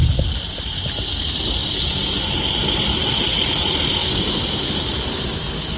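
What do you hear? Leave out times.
Small live-steam model locomotive hauling a goods train past.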